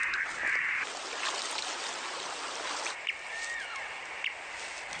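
Radio-tracking receiver hissing with static, which cuts out about a second in. From about three seconds in, it gives short beeps roughly a second apart: the pulses of a platypus's radio transmitter being picked up.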